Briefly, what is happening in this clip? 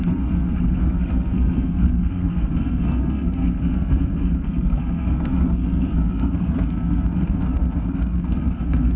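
Steady wind buffeting on the microphone of a bike-mounted camera moving fast, over tyre rumble on a dirt and leaf-covered track, with scattered small clicks from the ground.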